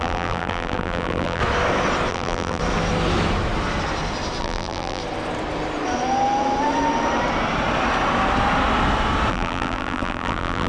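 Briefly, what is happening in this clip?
Dualtron X Limited electric scooter's hub motors whining under way, the whine rising in pitch several times as it accelerates, over a steady low rush of wind and road noise.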